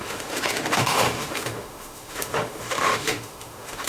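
Fabric and Scotch tape being peeled off an adhesive cutting mat: faint rustling with a few short scratchy pulls.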